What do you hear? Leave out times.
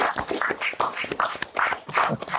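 A small group of people applauding: dense, irregular hand claps.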